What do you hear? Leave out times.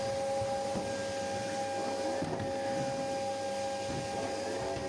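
Canister vacuum cleaner running steadily, its floor nozzle pushed over a hard floor, with a constant high whine over the motor's rushing noise.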